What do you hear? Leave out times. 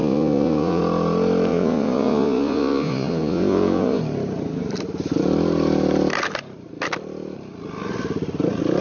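Yamaha WR250R's single-cylinder engine revving up and down over and over as the throttle is opened and closed.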